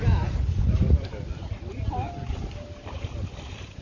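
Low rumbling wind noise on a phone microphone, strongest for about the first second and then dying down, with faint voices of people in the distance.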